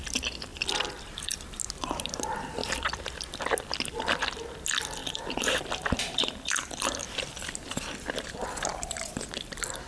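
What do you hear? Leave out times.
Close-miked eating sounds of jajangmyeon (black bean sauce noodles): irregular wet, sticky clicks and smacks of chewing, along with wooden fork and spoon working through the saucy noodles.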